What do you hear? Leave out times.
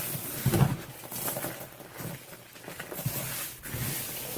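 Hands crushing and crumbling a dried slab of lemon-scented cleaning powder (Comet, baking soda, oxygen cleaner and chalk): soft, crisp crunches and sandy hissing of powder sifting through the fingers, coming in uneven bursts.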